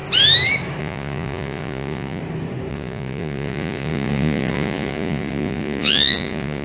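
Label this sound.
canary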